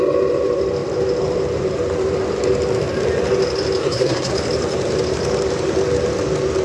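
A steady howl from the gas-fired 1.5-inch scale Allchin traction engine model, which its owners think means the gas blower needs adjusting. About a second in the sound drops back, and a live-steam model of a German class 52 steam locomotive runs past on the track with its train, a steady mechanical running with the howl still faintly under it.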